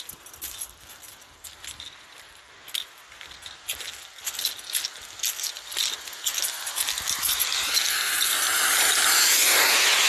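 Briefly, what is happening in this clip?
Two vehicles passing on a rain-wet road, their tyres hissing through the water.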